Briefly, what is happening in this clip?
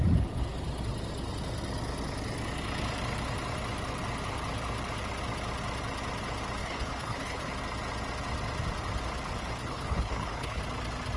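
Scania R450 tractor unit's 13-litre inline-six diesel idling steadily, with a few brief low thumps.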